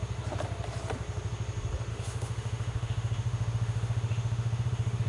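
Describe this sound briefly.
A vehicle engine idling steadily, with an even, rapid low pulse.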